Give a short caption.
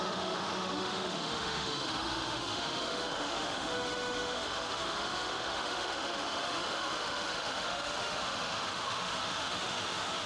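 1990 Case IH 7130 Magnum tractor's six-cylinder turbo diesel engine running steadily.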